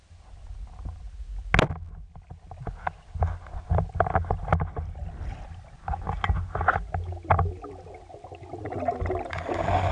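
Underwater noise picked up by a speargun-mounted camera: a low rumbling of moving water with many handling knocks and clicks from the gun, one sharp click about a second in. Near the end comes a rush of splashing and bubbling as the diver breaks toward the surface.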